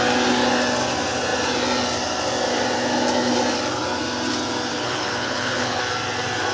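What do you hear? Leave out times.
SMQRT-360 handheld electrostatic sprayer running steadily, its blower fan whirring as it throws a fine mist into the foliage.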